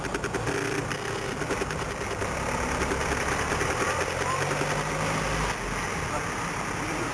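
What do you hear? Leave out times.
People's voices talking over the steady hum of a running engine.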